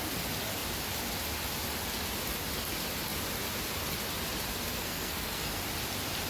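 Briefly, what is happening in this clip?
Heavy rain pouring down onto wet paving in a steady, even hiss.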